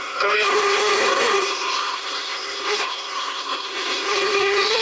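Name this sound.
table saw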